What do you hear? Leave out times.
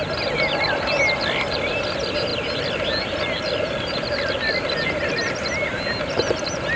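Black grouse lekking, the males' continuous low bubbling display calls forming a steady chorus.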